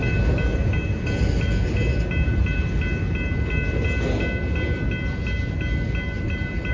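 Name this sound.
freight train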